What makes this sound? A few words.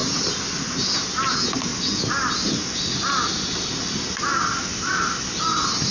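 bird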